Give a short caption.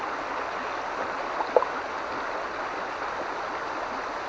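Steady rush of flowing river water.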